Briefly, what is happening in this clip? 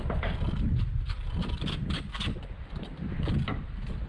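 Irregular clicks, knocks and scrapes of hand work on the wall head and scaffold, over a steady low rumble.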